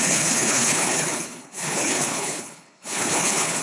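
Hot-air balloon's propane burner firing with a loud, steady rush. It cuts out briefly about one and a half seconds in and again about three seconds in, resumes each time, and shuts off at the very end.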